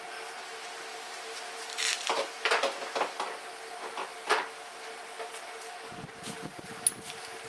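Light clicks and knocks of hand tools on an air compressor's pump, a cluster of them from about one and a half to four and a half seconds in, over a steady hum. A low rumble comes near the end.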